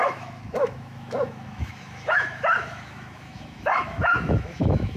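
A dog barking: about seven short barks that drop in pitch, some coming in quick pairs. A low rumbling noise starts near the end.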